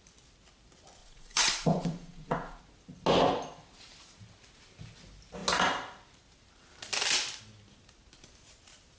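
Pruning secateurs cutting through thick sunflower stems: about six sharp snips spaced a second or two apart, the loudest about a third of the way through.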